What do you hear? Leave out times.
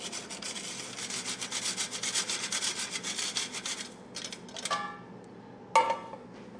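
Hand-cranked stainless steel flour sifter being turned over a steel mixing bowl.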